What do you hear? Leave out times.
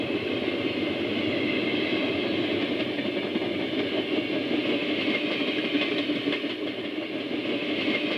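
HO-scale model trains running on the layout track.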